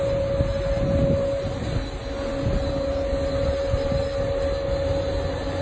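A steady, even hum held at one pitch, over a low rumble of wind buffeting the microphone.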